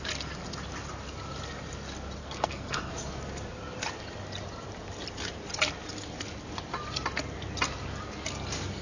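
Irregular wet clicks and drips of hands rubbing a spice marinade into the belly cavity of a whole pig.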